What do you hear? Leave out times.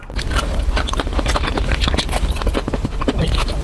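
Close-up eating sounds of ice-cream bars: rapid crackling and crunching bites into hard coatings.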